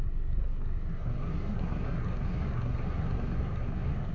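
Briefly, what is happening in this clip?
Box truck's engine running steadily at low revs, heard from inside the cab, with a low, even hum.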